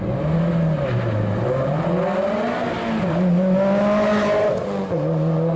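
Subaru Impreza rally car's turbocharged flat-four engine accelerating hard from a standing start, its pitch climbing and dropping back several times as it shifts up through the gears.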